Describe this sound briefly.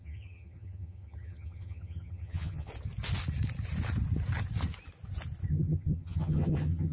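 Footsteps crunching over dry fallen cashew leaves as a series of irregular crackles.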